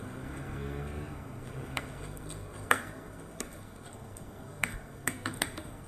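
Metal spoon and fork clinking and tapping against a bowl while eating noodle soup: about seven sharp clicks at uneven intervals, the loudest about two and a half seconds in, with a quick cluster near the end.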